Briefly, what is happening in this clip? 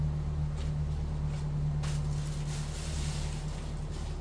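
A steady low hum, getting gradually quieter, under a few soft taps and rustles of a cardboard box and packaging being handled.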